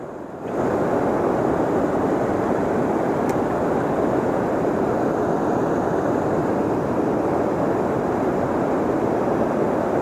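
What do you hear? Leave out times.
Steady rushing of fast-flowing, turbulent river water.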